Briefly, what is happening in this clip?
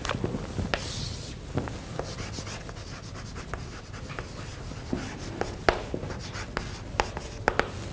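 Chalk writing on a blackboard: a faint, irregular run of taps and scrapes as letters and symbols are written.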